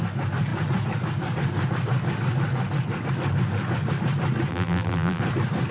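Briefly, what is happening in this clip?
Whirlpool top-load washing machine agitating a load: the motor and agitator run with a steady low hum while the water churns and sloshes.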